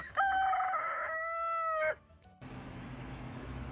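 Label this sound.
rooster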